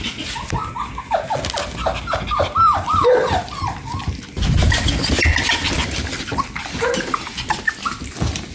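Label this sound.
puppy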